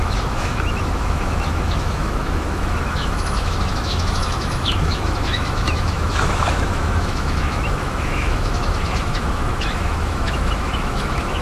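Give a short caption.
Ducks quacking, with ducklings' short high peeps scattered throughout, over a steady low rumble.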